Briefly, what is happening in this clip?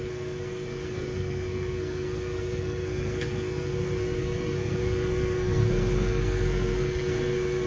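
Steady running of engine and machinery on a fishing boat.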